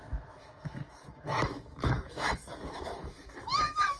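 A few separate sharp knocks and bumps of handling on a floor, spread over the seconds. Just before the end comes a short, rising, squeaky call.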